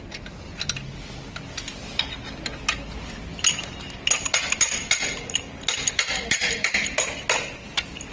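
Sharp metallic clicks and clinks of a hex key working a bolt on an electric scooter's stem bracket: a few light ticks at first, then a quick run of about three or four clicks a second through the second half, stopping shortly before the end.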